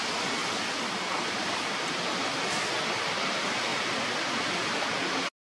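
A steady, even hiss that cuts out completely for about half a second near the end, then returns slightly louder.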